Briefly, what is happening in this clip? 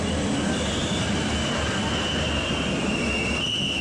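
Passenger coaches of an ÖBB Nightjet night train rolling past along the platform, with steady rolling noise and some clickety-clack from the wheels. Wheel squeal rises and fades in several high tones that drift slightly in pitch.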